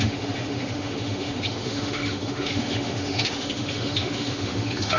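Tap water running into a stainless steel sink as ceramic dishes are rinsed and scrubbed by hand, with a few faint clinks.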